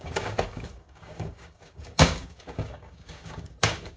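Hard plastic knocking and clicking as the carry handle of a Nerf Vulcan is worked back onto the blaster's body, with one sharp knock about two seconds in and another near the end.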